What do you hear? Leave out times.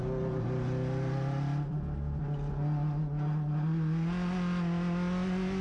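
Turbocharged Subaru EJ257 flat-four in an STI-swapped GC8 race car, heard from inside the cabin under hard track driving. The engine pitch climbs and falls in several long sweeps as it accelerates and slows.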